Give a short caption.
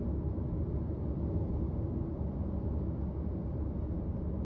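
Steady low road and engine rumble inside a vehicle's cabin while it drives at expressway speed.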